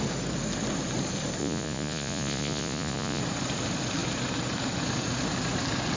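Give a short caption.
2019 Toyota Fortuner VRZ TRD diesel SUV rolling slowly over a dirt road: a steady low engine hum and tyre noise on the dirt, with a few faint crackles.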